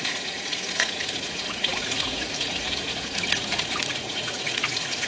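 Bacon frying in a pan: a steady sizzle with scattered small crackles.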